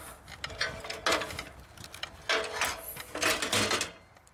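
Chainsaw mill frame sliding along aluminium ladder rails, metal scraping and clunking in uneven bursts as it sticks and is forced along. The saw's engine is off.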